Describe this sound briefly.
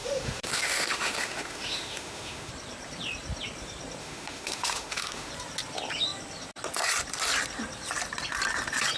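Steel ladle clinking and scraping against stainless steel plates and bowls in several short clatters as rice and fish curry are served.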